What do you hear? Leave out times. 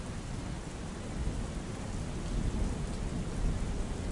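Thunderstorm: steady rain with low rolls of thunder.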